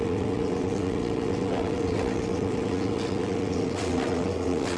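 A steady mechanical hum made of several fixed low tones, with a few faint light taps over it.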